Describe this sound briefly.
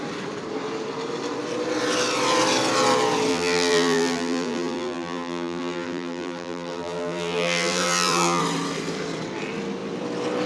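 Super late model stock cars' V8 engines racing past at full throttle in a string of pass-bys. Each car swells in loudness and drops in pitch as it goes by.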